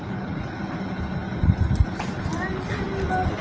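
A steady low rumble of background noise, with a couple of dull thumps about one and a half seconds in and faint voices starting near the end.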